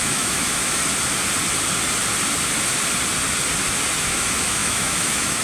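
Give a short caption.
Muddy floodwater flowing fast in a flash flood, a steady, loud rushing of water.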